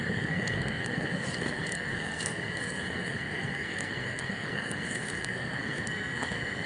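Small twig-and-grass campfire crackling, with scattered sharp pops and ticks from the burning sticks, one louder pop about two seconds in.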